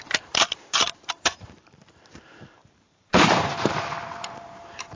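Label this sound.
rifle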